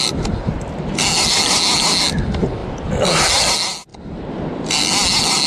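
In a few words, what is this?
fishing reel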